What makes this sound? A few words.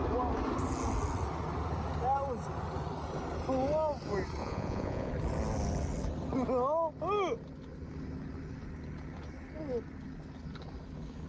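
Bobcat engine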